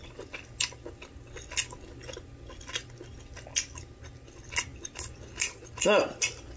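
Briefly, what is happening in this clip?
A person chewing king crab meat.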